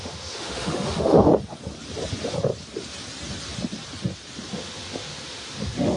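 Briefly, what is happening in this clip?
Wind buffeting the microphone in uneven gusts.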